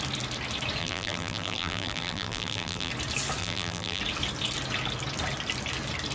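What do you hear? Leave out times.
Steady rush of a gas wok burner, with a light sizzle of pumpkin slices frying in the oil and a few small clicks as more slices go in.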